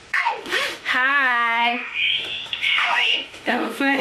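A young woman's excited, wordless vocalising: a long wavering cry about a second in, then a high squeal, then breathy laughing voice.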